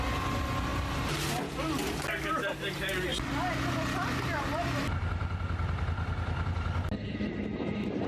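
A motor engine running with a steady hum beneath people talking, the sound changing abruptly about five seconds in and again about seven seconds in.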